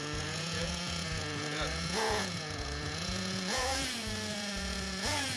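Small fuel engine of an RC buggy running just after being started. It idles steadily and is revved three times from the transmitter's throttle, each rev rising quickly in pitch and sinking back to idle.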